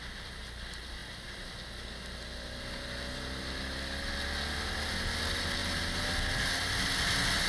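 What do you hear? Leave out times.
Motorcycle engine running under way.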